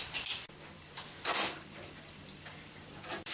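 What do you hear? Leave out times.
Plastic bubble wrap rustling and crinkling as it is handled and smoothed over a board.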